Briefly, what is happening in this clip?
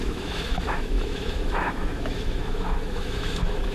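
Sea-Doo jet ski's engine running steadily, with water slapping against the hull in many short splashes and wind on the microphone.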